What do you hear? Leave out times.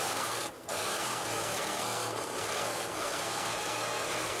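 Offshore racing powerboat's Mercury inboard engines running at speed.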